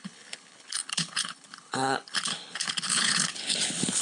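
Light clicks and rattles of a plastic toy train engine being handled, with a few sharp clicks about a second in and a run of small clicks in the second half.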